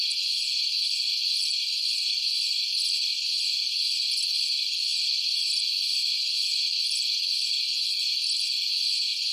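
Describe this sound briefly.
Continuous high-pitched chorus of insects, a dense, unbroken trill.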